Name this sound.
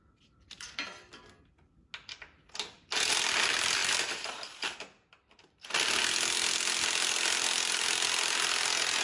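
power drill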